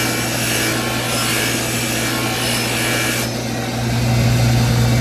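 Steel edge of a Husqvarna carpenter's axe being buffed on a drill-press-mounted buffing wheel: a steady rubbing noise that cuts off about three and a half seconds in as the axe is lifted off the wheel. Under it the drill press motor hums steadily, louder near the end.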